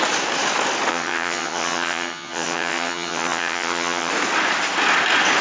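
Wooden foot-treadle braiding machine clattering as it braids twine around packs of firecrackers: repeated knocking and rattling that swells and eases every half second or so.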